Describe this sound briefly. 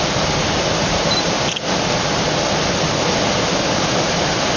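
Steady rush of a small river pouring over a weir into churning white water.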